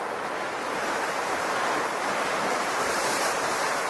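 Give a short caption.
Sea waves washing against the rocks of a small cove.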